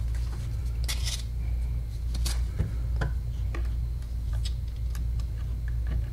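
Scattered light clicks, taps and a brief scrape from hands handling a Pentax 645N camera body and a small clamp while the clamp is fitted over a newly glued dial, over a steady low hum.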